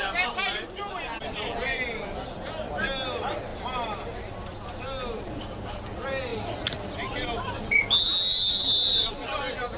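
Several people talking and calling out at once across an open field. Near the end a referee's whistle blows once, one steady high note held for about a second.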